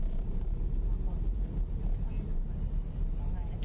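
Steady low rumble inside a car's cabin: engine and road noise.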